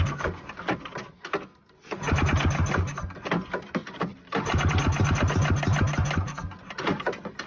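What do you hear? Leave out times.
1987 Ski-Doo Citation 250 snowmobile's two-stroke engine being cranked in three short sputtering bursts.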